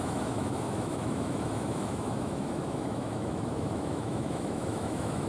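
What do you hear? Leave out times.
Rough sea surf.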